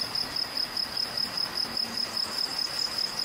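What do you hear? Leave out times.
Cricket singing steadily in the background.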